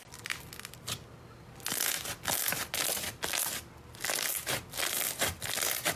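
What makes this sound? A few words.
slime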